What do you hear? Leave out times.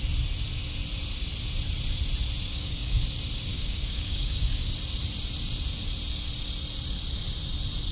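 Insect chorus: a steady, high-pitched shrill hiss running without a break, over a low rumble.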